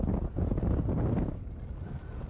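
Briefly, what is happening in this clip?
Wind noise on the microphone from riding an electric unicycle along a dirt trail at about 15 km/h, a low rumble that rises and falls in gusts.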